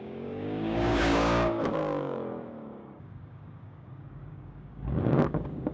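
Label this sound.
car exhaust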